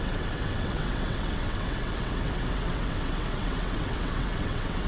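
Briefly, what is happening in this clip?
Helicopter turbine engine and rotor in flight, heard from inside the cabin: a loud, steady drone with a strong low rumble and a thin, steady high whine over it.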